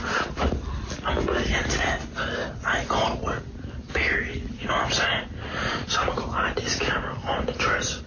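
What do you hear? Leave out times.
A man whispering continuously, low and breathy.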